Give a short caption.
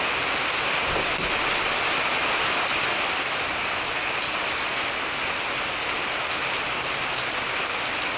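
Steady rain, heard from inside a small greenhouse.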